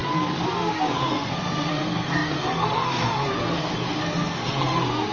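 Delta 3D printer running a print: its stepper motors, on DRV8825 drivers at 1/32 microstepping, whine in tones that glide up and down in pitch as the arms move, over the steady rush of the cooling fans.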